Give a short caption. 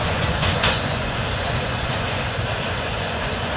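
Freight train with a diesel locomotive at its rear rolling away along the track.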